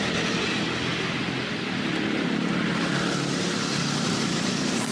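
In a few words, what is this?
vehicle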